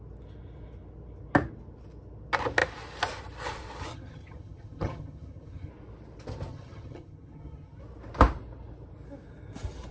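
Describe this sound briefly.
A series of household knocks and clunks, such as a cupboard door shutting and things being set down.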